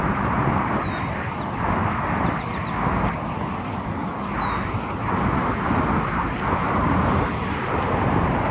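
Steady outdoor roar of distant noise over a low rumble, with two short falling chirps from a bird, one about half a second in and one near the middle.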